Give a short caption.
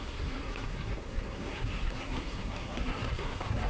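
Wind rushing over the camera microphone on a fast mountain bike descent.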